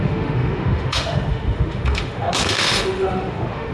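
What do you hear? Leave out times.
Plastic case of an Asus mini laptop being pried open and handled: a scattering of sharp clicks and snaps.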